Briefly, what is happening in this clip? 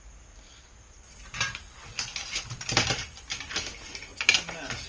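Small tools and objects handled on a workbench.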